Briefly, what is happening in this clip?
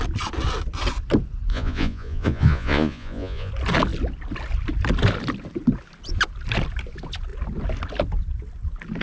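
A jet ski out on the water, with a low, steady rumble and irregular sudden splashes and thuds of water against the hull. Wind buffets the microphone.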